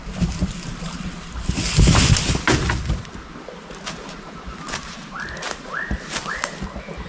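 Rustling of dry leaf litter and brush with twig snaps and crackles as a long stick is pulled up from the forest floor and handled, loudest about one and a half seconds in. Later a bird calls three times, each note rising and then holding.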